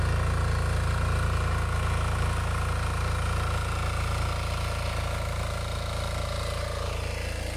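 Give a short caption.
KisanKraft 350D mini power tiller's small diesel engine running steadily under load while its rotary tines churn the soil.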